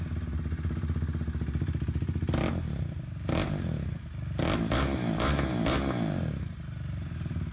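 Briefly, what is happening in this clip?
KTM 390 Duke's single-cylinder engine running loud with no exhaust fitted, idling steadily.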